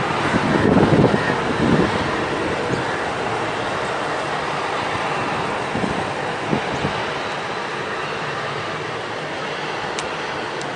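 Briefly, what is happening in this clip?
Distant jet engine noise of a departing Boeing 747 freighter climbing away, a steady rumbling haze.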